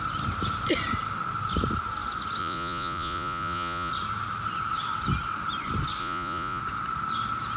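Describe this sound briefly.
Chorus of Brood X periodical cicadas.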